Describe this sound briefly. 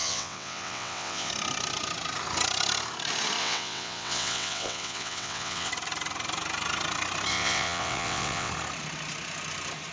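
Swaraj 744 FE tractor's three-cylinder diesel engine running as it pulls a fully loaded mud trolley away, its engine note shifting a few times as it moves off.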